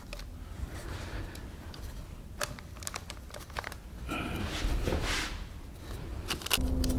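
Cardboard tube wet with black paint rolled by hand over painted pieces on kraft paper, used as an improvised hard roller: faint rustling and crinkling of paper and cardboard with small scattered ticks, the rustle louder about four seconds in.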